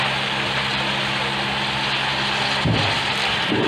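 Chicken afritada sizzling and simmering in a metal wok, a steady crackling hiss. Two soft thuds follow about three seconds in as raw chicken pieces are dropped into the pan.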